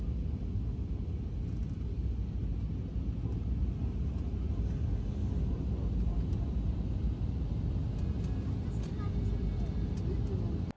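Airliner cabin noise at a window seat: a loud, steady low rumble of engines and airflow that cuts off suddenly near the end.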